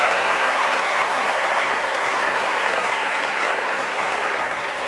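Large arena crowd applauding steadily, slowly dying down.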